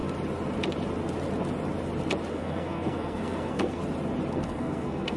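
A car driving on a wet road at night: steady engine and tyre noise with a low hum. Faint, evenly spaced clicks come about every second and a half.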